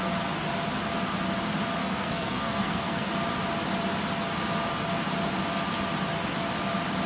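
UV laser marking machine running while it engraves a logo into a glass tumbler: a steady fan-like hum with a faint constant whine over it.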